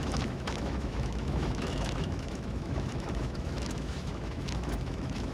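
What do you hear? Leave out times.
A 2020 Kia 4x4 driving on a rough dirt-and-gravel road: a steady low rumble of tyres and engine, with many scattered clicks and knocks from gravel and rocks under the vehicle.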